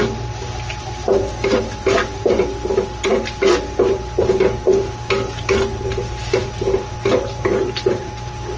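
A utensil stirring food in a pan, knocking against it in an uneven run of about two or three knocks a second, over a steady hum.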